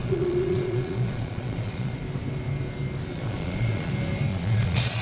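Electric commuter train standing at the platform with a steady low hum, a brief tone about half a second in, and a sharp hiss near the end.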